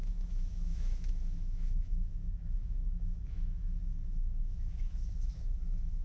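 Steady low rumble of an aerial ropeway cabin running along its cable.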